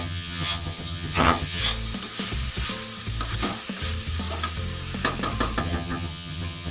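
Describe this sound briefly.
Chopped vegetables sizzling in hot oil in a metal kadai while a metal spatula stirs them, scraping against the pan in repeated short strokes.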